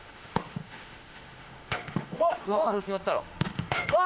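Football kicked hard with the foot, a sharp thud about half a second in and two more later, the last near the end as a volley is struck toward the crossbar.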